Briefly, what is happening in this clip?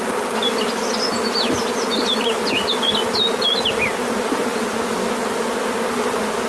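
A honey bee colony buzzing around an opened hive: a steady, even hum.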